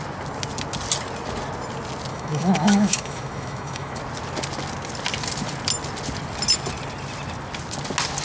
Mountain blvd. Oakland - Silence of the goats
rule Nr.1 is - ..If you do show up in front of a goat with the sound recorder, she/he will remain silent .!!!
Alameda County, California, United States of America, 26 March, ~06:00